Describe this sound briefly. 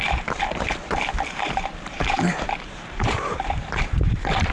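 Rapid footsteps down a loose rocky trail, shoes crunching and scuffing on stones and gravel in quick irregular steps, with hard breathing from the runner.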